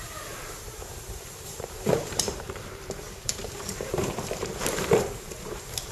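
A caver handling rope and harness gear while hanging in a shaft: scattered sharp clicks and short rustling scrapes, starting about two seconds in.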